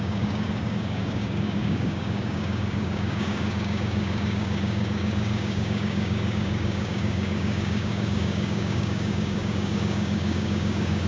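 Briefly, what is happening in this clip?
Diesel locomotives leading a freight train approaching, their engines a steady low drone that grows gradually louder.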